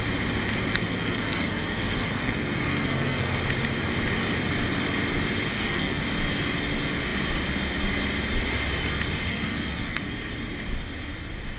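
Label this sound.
ship machinery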